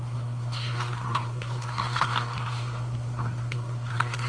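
Soft paper rustling and light clicks as a page of a large hardcover picture book is turned and the book handled, over a faint steady low hum.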